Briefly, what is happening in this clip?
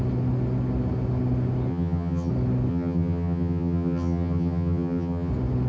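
Jet airliner cabin noise at a window seat beside the engine: a steady drone of turbofan and rushing air with a strong low hum, as the plane climbs at about 700 km/h.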